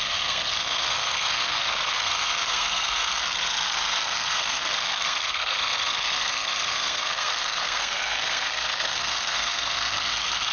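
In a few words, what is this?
hedge trimmer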